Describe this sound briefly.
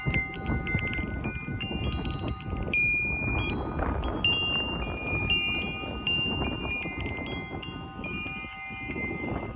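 Chimes ringing in many overlapping, sustained tones of different pitches that strike and fade throughout, over a constant low rushing noise.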